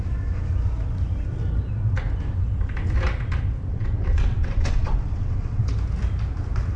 Buje, Croatia - old lady knitting by the window
quiet times around stony village, short conversation between neighbors, doors, keys, crickets ...